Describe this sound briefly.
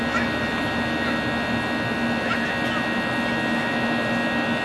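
Steady cabin drone of a Boeing 737-800 climbing after takeoff: CFM56-7B engine noise and airflow, with a constant low hum and several steady high tones over it.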